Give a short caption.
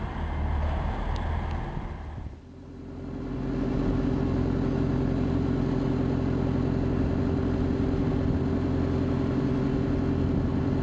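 Cutter suction dredger's engine running steadily at an even pitch, heard on board.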